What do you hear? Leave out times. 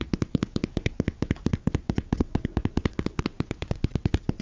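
Fingertips and nails tapping and scratching the crisp crust of a round potato bread held close to the microphones: rapid, loud clicking taps.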